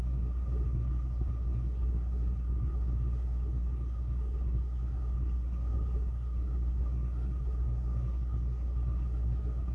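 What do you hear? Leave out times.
Steady low rumble of an idling truck engine, unchanging throughout, with a faint steady high whine over it.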